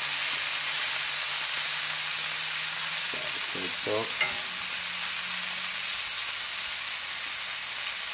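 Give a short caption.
Beef steaks and sliced peppers, onions and mushrooms sizzling steadily in a hot oiled cast-iron skillet set over charcoal.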